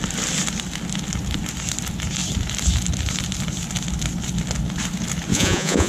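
Small wood fire crackling with scattered little pops, and one sharper snap about five and a half seconds in.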